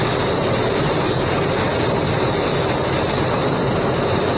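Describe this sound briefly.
SprayIT R500 LVLP gravity-feed spray gun hissing steadily with compressed air while spraying clear coat, over a steady low drone.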